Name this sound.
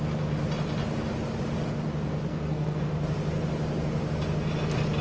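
tow tractor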